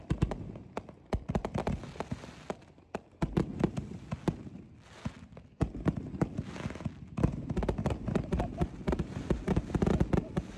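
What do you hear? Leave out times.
Fireworks finale.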